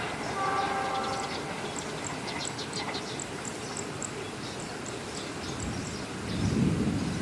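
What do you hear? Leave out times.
A passing train running along the track with a steady rumble and quick, light clicking from the wheels on the rails.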